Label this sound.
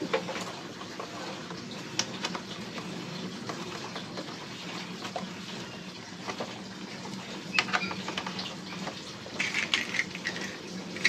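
hand tools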